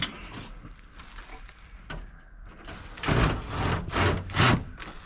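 Tool work on the mobile home's wooden band board: light scraping and clicking, then three short, loud, rough bursts of noise between about two and a half and four and a half seconds in.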